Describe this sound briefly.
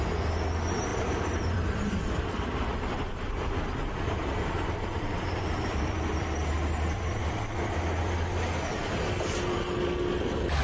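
Heavy truck engine running steadily with a low rumble.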